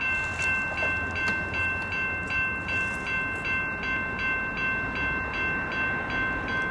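Railroad crossing warning bell ringing in rapid, even strokes, about two and a half a second, while the crossing gates lower. It cuts off suddenly near the end as the gate arms come down.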